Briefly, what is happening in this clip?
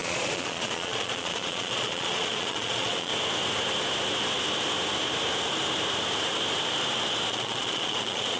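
Diesel passenger train moving slowly along the platform, heard from a coach window.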